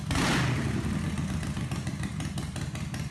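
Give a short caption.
Harley-Davidson V-twin motorcycle engine running at idle with an even beat of firing pulses.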